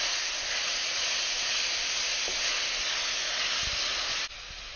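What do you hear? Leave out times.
Chopped onions sizzling in hot oil in a kadai, stirred with a wooden spatula that scrapes and taps against the pan.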